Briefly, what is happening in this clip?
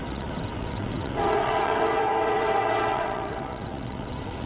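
A grade-crossing bell rings while a CSX AC4400CW freight locomotive sounds its multi-chime air horn in four blasts, the standard warning for a grade crossing.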